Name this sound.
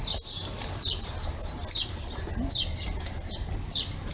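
bird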